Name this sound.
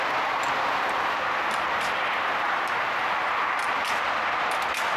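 noise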